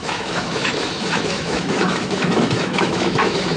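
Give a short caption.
Cow being milked by hand.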